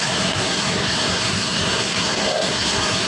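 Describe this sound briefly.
Sliced onions sizzling in hot ghee in a karahi: a soft, steady frying hiss with a few light ticks.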